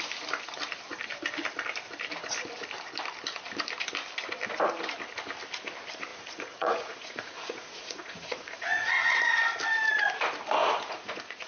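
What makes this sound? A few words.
chicken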